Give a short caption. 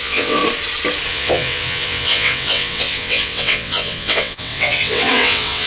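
Chopped tomatoes sizzling loudly in hot oil in an aluminium pressure cooker.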